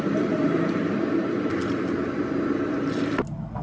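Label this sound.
plastic bag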